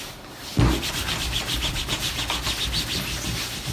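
Two t-shirts being rubbed hard against each other by hand, a steady quick swishing of cloth on cloth, meant to transfer fibres from one fabric to the other. About a second in there is a single sharp thump.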